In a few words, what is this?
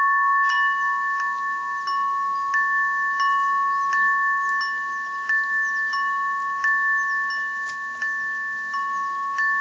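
chimes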